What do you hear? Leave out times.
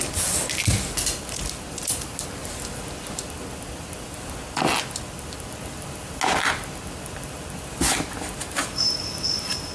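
Bengal cat's paws and claws scrabbling and batting against a cardboard box while it plays with a dangling wand toy: scattered scratches and knocks on cardboard at irregular intervals.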